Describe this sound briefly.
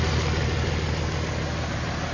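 A Cummins ISB 5.9L inline-six turbodiesel running steadily on a test stand during a test run.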